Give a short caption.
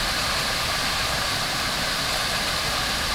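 Water spilling over a small concrete weir in a canal: a steady, even rush.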